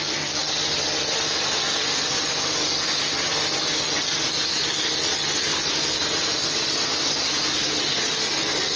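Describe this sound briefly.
Gypsum plaster being sprayed onto a masonry wall from a plaster spraying machine's spray lance: a steady hiss of compressed air and plaster, with the machine's pump humming steadily underneath.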